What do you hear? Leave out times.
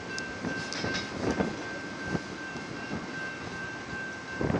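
Double-stack intermodal well cars of a long, underpowered freight train rolling slowly uphill past the listener: a steady rolling rumble with a few scattered knocks.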